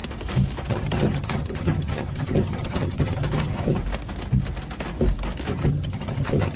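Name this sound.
windscreen wiper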